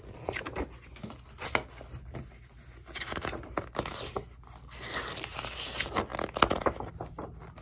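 Glossy magazine pages being turned and handled: a few sharp paper flicks, then longer papery rustling in the second half.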